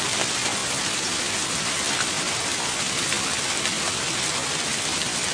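Steady rain falling, a faint even hiss with a few scattered drop ticks.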